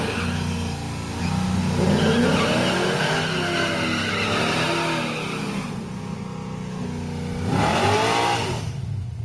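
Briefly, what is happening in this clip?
Street-race cars' engines revving repeatedly.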